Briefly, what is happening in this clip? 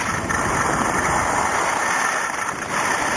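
Skis sliding and scraping over groomed snow during a downhill run, with wind rushing over the microphone.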